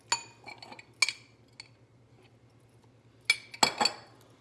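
Metal fork clinking against a ceramic mixing bowl while deviled-egg yolk filling is stirred. There are a few separate clinks, then a louder cluster of clinks about three and a half seconds in, as a spoon in a glass jar is handled.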